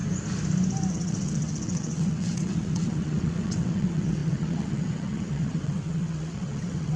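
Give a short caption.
Steady low mechanical hum, like an engine running.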